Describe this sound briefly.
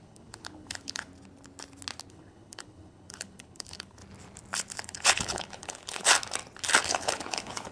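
Baseball card pack wrapper being crinkled and torn open by hand.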